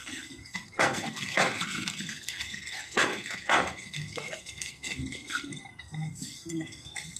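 Four sharp knocks in two pairs, about half a second apart within each pair, over faint background noise.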